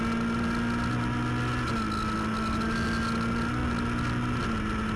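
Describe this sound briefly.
Rally car engine running hard, heard from inside the cabin.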